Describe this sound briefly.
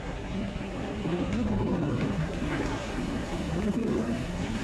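Wind rumbling on the camera microphone while the mountain bike rides along the trail, a loud steady low rush with a few faint clicks and rattles.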